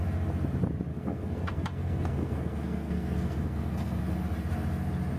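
Marine diesel engines running steadily alongside the boat, an even low drone, with a couple of light knocks about a half and one and a half seconds in.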